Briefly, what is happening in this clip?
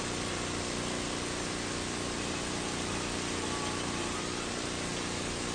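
Steady hiss with a low, unchanging hum of several tones: the background noise of an old video recording, with no other sound standing out.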